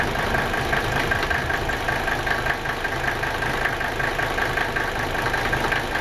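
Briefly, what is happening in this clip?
Mercedes-Benz W123 300D's five-cylinder turbodiesel engine idling steadily, with an even, rapid diesel clatter.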